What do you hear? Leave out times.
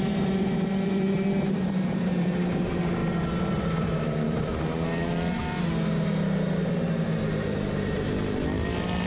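Two-stroke racing moped engine with a variator transmission running at high revs on a track lap. Its pitch sags and climbs back up several times as the bike slows for corners and accelerates out of them.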